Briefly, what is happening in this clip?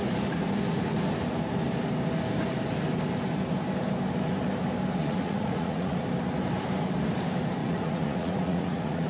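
Wright Solar-bodied Scania single-decker bus under way, heard from inside the passenger saloon: the engine runs steadily under a haze of road noise.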